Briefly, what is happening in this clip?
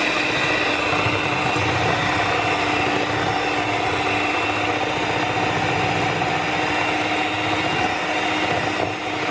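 Electric hand mixer running at a steady speed, its twin beaters whisking egg whites into foam in a stainless steel bowl.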